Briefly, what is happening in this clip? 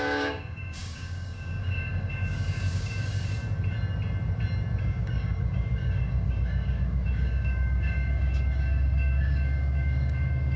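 SunRail commuter train with its MPI MP32PH-Q diesel locomotive pulling out. A bell rings in steady pulses throughout.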